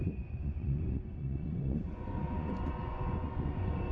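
Freight cars of a mixed freight train rumbling and clattering past close by. About one and a half seconds in, a steady high-pitched squeal joins, typical of wheel flanges grinding on the curve as the train turns.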